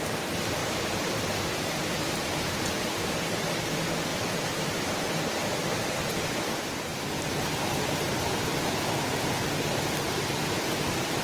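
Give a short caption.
Steady heavy rain falling on trees, an even hiss with no let-up.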